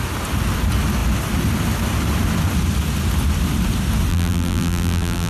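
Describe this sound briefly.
Steady rain falling.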